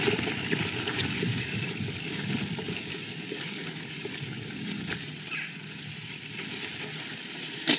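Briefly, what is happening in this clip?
Gravel bike riding noise: tyres rolling with rattles and clicks from the bike.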